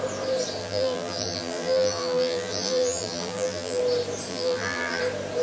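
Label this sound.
birds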